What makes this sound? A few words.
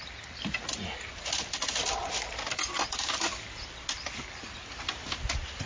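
landing net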